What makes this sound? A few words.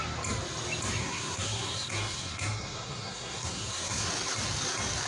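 clicks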